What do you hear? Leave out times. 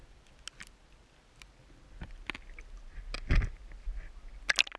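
River heard underwater through an action camera's housing: a low, muffled rumble with scattered sharp clicks and knocks.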